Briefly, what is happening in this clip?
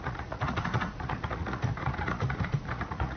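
Typing on a Razer Ornata Chroma mecha-membrane keyboard: a steady run of quick key clicks, with a couple of short pauses.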